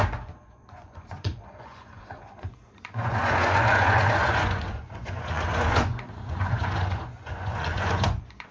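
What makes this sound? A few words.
RC car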